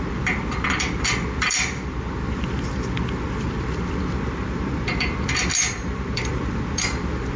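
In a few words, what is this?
metal tools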